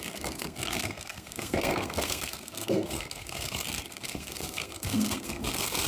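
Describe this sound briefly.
Plastic packaging crinkling and rustling as a toy's parts are unwrapped, on and off throughout.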